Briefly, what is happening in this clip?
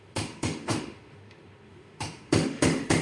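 Small metal and plastic parts of a fluid head clicking and knocking as they are fitted and seated by hand: a few single knocks.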